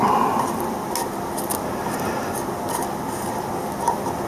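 Wooden chopstick scraping and tapping inside an opened tin of mackerel, prying out fish that is stuck in the can: a few faint scrapes and light clicks.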